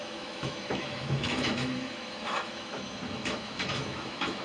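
A handful of quiet clicks and knocks of things being handled in a bathroom vanity, as a toothbrush and toothpaste are taken out.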